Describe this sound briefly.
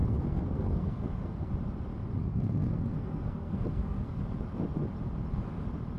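Gusty wind buffeting the microphone over the steady running of a Honda Grom's 125 cc single-cylinder engine at cruising speed, the rider heading into a strong headwind.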